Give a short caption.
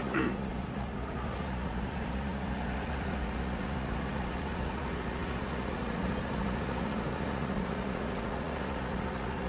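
Vehicle engine and road noise heard from inside the cabin while driving. The engine note climbs steadily.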